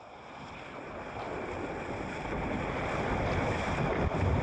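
Rushing water like surf or rapids, a steady hiss that swells louder over several seconds and then drops away near the end.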